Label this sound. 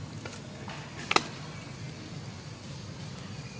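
knock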